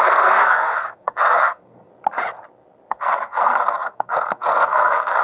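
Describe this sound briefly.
Battery-powered RC off-road truck driven in stop-start bursts: the electric motor and gears whir under throttle while the knobby tyres churn through mud, water and gravel, with clicks and knocks from the chassis and wheels between bursts.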